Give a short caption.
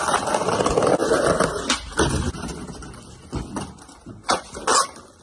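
Skateboard wheels rolling over concrete and brick paving, broken by several sharp clacks as the board hits the ground.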